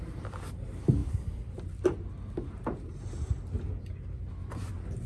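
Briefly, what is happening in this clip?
Wooden chess pieces set down on the board and the chess clock's buttons pressed.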